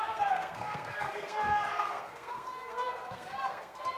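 A roomful of people talking at once, many overlapping voices with no single speaker standing out, with a few soft low thumps.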